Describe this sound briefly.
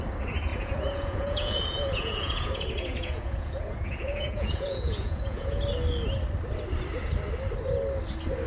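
Birds: a pigeon coos again and again, while small birds chirp and twitter higher up, over a low rumble.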